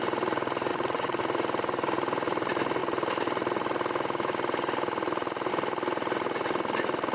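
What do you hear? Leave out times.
Engine of a rail section car (speeder) running steadily with a rapid pulsing beat as it travels along the track.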